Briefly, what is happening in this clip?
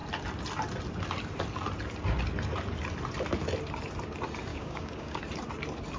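Mastiffs eating raw chicken from a steel bowl: wet smacking and chewing with bones crunching, and now and then a sharper knock.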